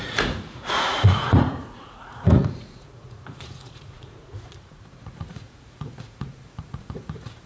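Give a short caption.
Handling sounds in a small room.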